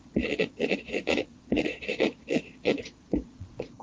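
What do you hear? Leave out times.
Pentel PG5 mechanical pencil with a mupingo wood barrel writing on lined paper: the graphite lead scratches in quick runs of strokes.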